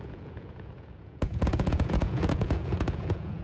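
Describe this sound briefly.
Fireworks display going off in a dense, continuous run of bangs and crackles.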